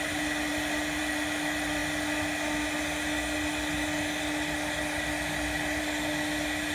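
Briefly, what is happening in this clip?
VRW1325 CNC wood router's spindle running with a steady whine while its bit carves a relief pattern into wooden boards, with the hiss of the cutter in the wood.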